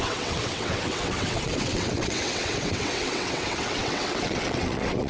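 Typhoon wind gusting and buffeting the microphone over a steady rush of surf, with heavier gusts about four and a half seconds in.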